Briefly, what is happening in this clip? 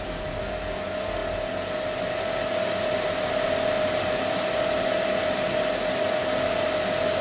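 A fan or blower motor running steadily: an even rushing hiss with a steady whine through it.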